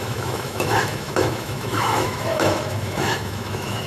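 Tomato puree frying in oil in a nonstick pan, sizzling faintly as a spatula stirs it through. Three sharp taps of the spatula on the pan stand out over the scraping.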